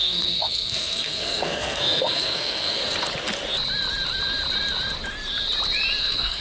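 Animal calls repeating: four high, steady notes of about a second each with short gaps, joined in the second half by a lower chirping call, over a few light taps and drips as fruit pieces drop into a bamboo tube.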